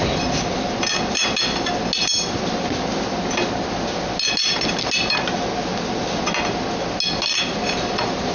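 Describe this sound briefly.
A steel spanner wrench clinks and knocks against the threaded barrel end of an M-70 screw oil press as it is turned in and tightened.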